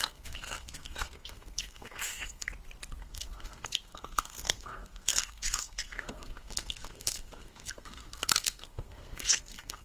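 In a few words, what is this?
eating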